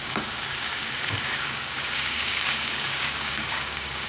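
Minced kefta meat with onions and peppers sizzling steadily as it fries in a large pan, stirred with a wooden spatula. A sharp knock of the spatula against the pan comes just after the start, with a few lighter clicks later.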